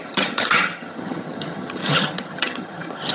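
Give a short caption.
Thin vacuum-formed plastic being cut with a utility knife and flexed on its mould, giving irregular clicks, snaps and short scrapes.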